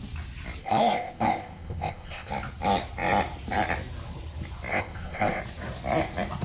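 French Bulldog puppy grunting and snorting in a string of short, pig-like bursts while it chews and wrestles a toy.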